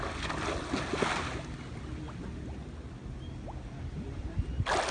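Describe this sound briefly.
Pool water lapping and splashing close to the water surface as a swimmer in a monofin swims up underwater.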